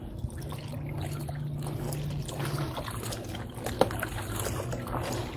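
Hands squeezing and kneading a soaked fabric vacuum-cleaner filter in a basin of soapy water, with irregular squishing, sloshing and small splashes.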